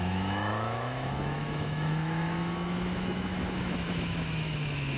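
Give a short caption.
Motorcycle engine heard from an onboard camera, its pitch rising and falling as it accelerates and slows through bends.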